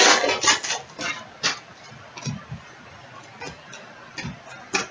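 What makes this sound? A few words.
card pack wrapper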